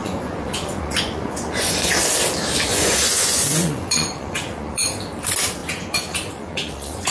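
Jajangmyeon noodles being slurped in a long hissing draw of about two seconds, followed by chopsticks and a spoon clicking against the bowls several times.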